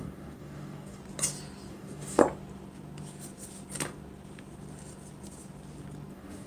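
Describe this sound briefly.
Plastic squeeze bottle of glitter glue being squeezed and knocked against a plastic mixing bowl while the last glue is emptied out: scattered sharp clicks and knocks, about eight.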